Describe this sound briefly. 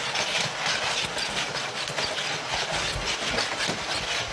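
Boston Dynamics SpotMini quadruped robot walking: a steady hiss from its electric drives under irregular tapping and clicking of its feet on the floor.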